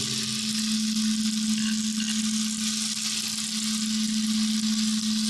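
Wooden rainstick tipped upright, its pellets trickling down in an even, crackly hiss that fades near the end. A crystal singing bowl's single steady tone rings underneath.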